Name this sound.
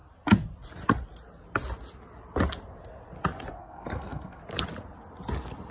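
footsteps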